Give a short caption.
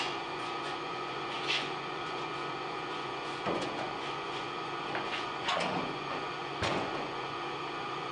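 Irregular knocks and clanks of metal on metal from work on the body panels of a 1934 Ford Cabriolet, over a steady hum.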